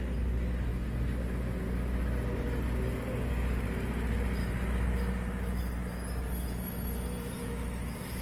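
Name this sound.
passenger train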